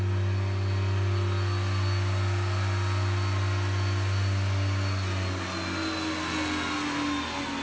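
SCM P 64 moulder (four-sided planer) running with a steady deep hum, then its motors spinning down, the pitch falling and the hum dropping away over the last few seconds.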